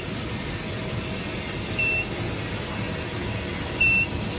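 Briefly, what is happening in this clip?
Induction heating power supply's control unit beeping.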